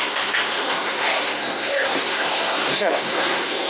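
Food sizzling on a restaurant hot-plate griddle: a steady hiss, with short bits of voices over it.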